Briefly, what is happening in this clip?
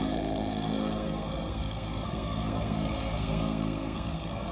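Cessna 208B Grand Caravan's single turboprop engine and propeller running as the aircraft taxis.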